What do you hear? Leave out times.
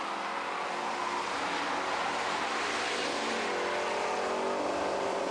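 Ford Ranger's 5.0 L 302 V8 with Hooker headers and MSD ignition revving hard in a burnout, the rear tyres spinning on wet pavement.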